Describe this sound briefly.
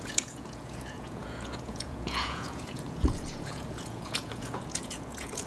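Mouth sounds of people eating crispy-coated fried chicken: crunchy bites and chewing, heard as scattered small crackles and clicks.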